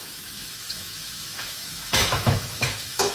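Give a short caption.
Mortadella frying in butter in a pan, a steady low sizzle, with several sharp knocks from kitchen things being handled and set down.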